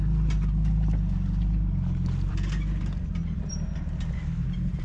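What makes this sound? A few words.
jeep engine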